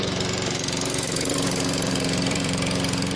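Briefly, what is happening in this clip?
Webb WER460SP self-propelled rotary petrol lawnmower running steadily while it cuts grass, its single-cylinder four-stroke engine and spinning steel blade under load.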